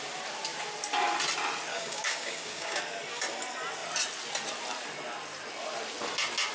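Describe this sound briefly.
Food sizzling on a hot griddle or pan, a steady crackling hiss, with metal utensils clicking and scraping against it at irregular moments.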